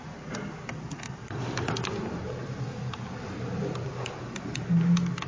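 Irregular light clicks and taps, a few a second at times, over faint room tone; the sharpest comes about one and a half seconds in.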